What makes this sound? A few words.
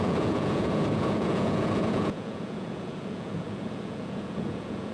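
wind, car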